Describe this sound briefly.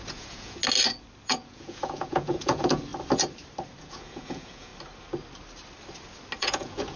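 Scattered metallic clicks, knocks and scrapes as a tool-post vice on a mini lathe is handled, adjusted and tightened with a key.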